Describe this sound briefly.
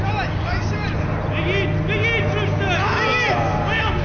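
Players shouting and calling to each other across a rugby pitch, heard from a distance.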